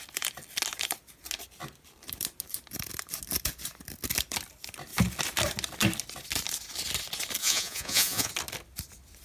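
Foil wrapper of a Pokémon trading-card booster pack being torn open and crinkled by hand, in a run of sharp rips and crackles.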